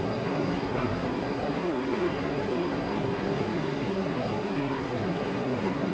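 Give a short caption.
A steady mechanical hum over a constant background noise, holding level and pitch throughout.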